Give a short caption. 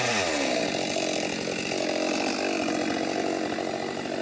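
Two-stroke chainsaw cutting into the base of a standing tree, running at full throttle with its pitch sagging under load.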